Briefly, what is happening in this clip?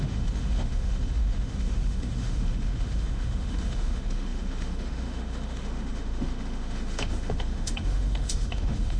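Inside a car driving in heavy rain: a steady low rumble of engine and tyres on the wet road.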